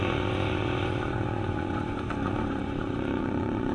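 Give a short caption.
Dirt bike engine heard from the rider's seat, running under varying throttle with its pitch rising and falling.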